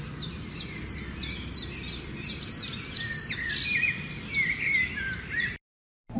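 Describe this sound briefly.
Several small birds chirping and singing in quick, overlapping short calls, many of them quick downward sweeps, over a steady low background rumble.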